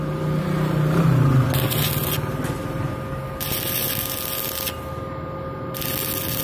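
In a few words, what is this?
welding arc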